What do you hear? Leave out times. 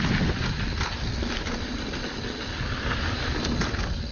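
Mountain bike riding down a dirt flow trail: wind rushing over the microphone and tyres rolling on dirt, with frequent clicks and knocks over the bumps.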